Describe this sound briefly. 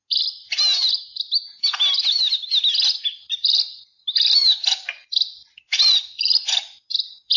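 Small songbirds chirping and twittering in quick, dense runs with short pauses.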